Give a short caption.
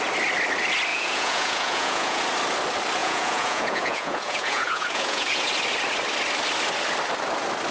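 Go-kart running at speed on a track: steady, loud engine and rushing noise.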